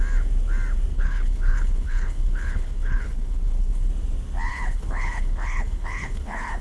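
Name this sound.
crow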